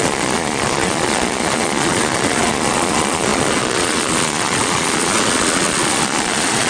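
Flash-flood water rushing in a fast, muddy torrent: a loud, steady, unbroken noise.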